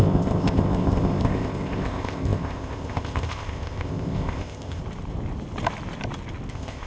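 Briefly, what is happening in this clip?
Wind buffeting the microphone while a mountain bike speeds down a rough dirt trail: a steady rumble of tyres and rushing air, with small clicks and rattles from the bike over the bumps.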